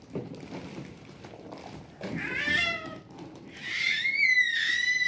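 A toddler crying out twice: a short falling wail about two and a half seconds in, then a longer, louder high-pitched cry that holds and then drops away at the end.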